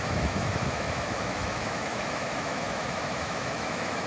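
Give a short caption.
Shallow, rocky river rushing over stones in white-water riffles: a steady hiss of flowing water.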